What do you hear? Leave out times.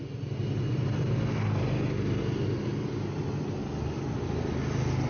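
Motorcycle engine running steadily, a low even hum, with street traffic behind it.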